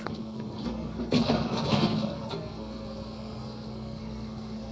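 Excavator's diesel engine running steadily, with a few louder rough bursts of noise about one and a half to two seconds in.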